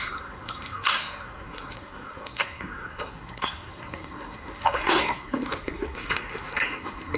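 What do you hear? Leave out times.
Close-up eating sounds of a person chewing pounded yam fufu and turkey with peanut soup.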